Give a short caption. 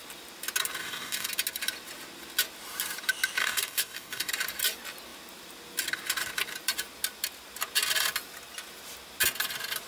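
Hand screwdriver turning screws into the perforated metal top cover of a Heathkit SB200 linear amplifier: repeated short bursts of metal-on-metal scraping and clicking, with small metallic clinks.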